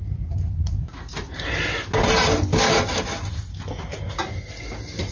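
A frying pan set down on a wood-burning stove's top and slid across it: a sharp metallic clunk about two seconds in, then about a second of scraping. A low rumble comes before it and stops about a second in.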